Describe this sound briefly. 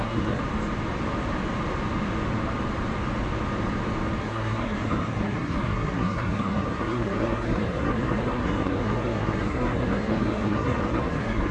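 Cabin noise of a Boeing 777-300ER taxiing, heard from a window seat beside its GE90-115B engine: a steady low rumble and hiss with a constant high engine tone.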